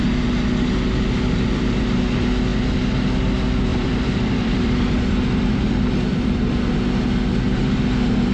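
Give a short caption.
Silage corn chopper at work: a loud, steady machine drone with a low hum.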